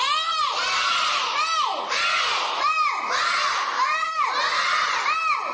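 A group of young children chanting Tamil letters aloud in unison, one loud shouted call after another, each rising and then falling in pitch.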